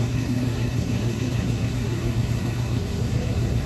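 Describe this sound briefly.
Air compressor of a hyperbaric chamber running: a steady low hum with a fast, even pulse.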